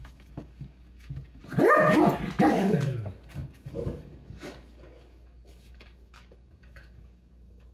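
A dog gives two loud, deep barks about two seconds in, the second sliding down in pitch, amid light clicks of claws on a hardwood floor as the dogs play.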